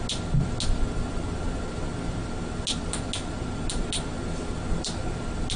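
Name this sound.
device buttons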